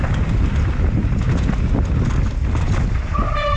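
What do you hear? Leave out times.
Wind rushing over the helmet-camera mic and a mountain bike rattling over a rough downhill trail.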